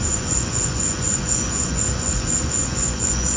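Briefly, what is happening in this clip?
Crickets chirping in a steady night chorus, a high pulsing trill that keeps an even rhythm.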